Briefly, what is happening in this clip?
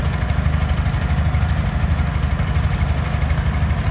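Two garden tractor engines, a Sears and a Wheel Horse, running steadily under load as the pair hitched together drag a weight sled in a tractor pull.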